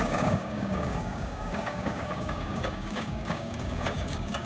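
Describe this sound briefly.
Loftness Battle Ax forestry mulcher drum on a Case TV620B track loader grinding stump remains and soil, with irregular crunching hits over the loader's diesel engine running under load.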